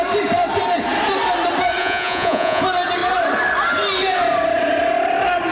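Spectators at an indoor soccer match shouting and cheering, many voices overlapping at once and held at a steady, loud level.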